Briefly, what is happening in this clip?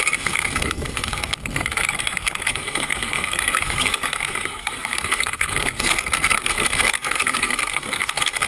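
Downhill mountain bike riding over dirt and rock, picked up by a GoPro on the rider: a dense, continuous clatter and rumble of the tyres and the jolting bike.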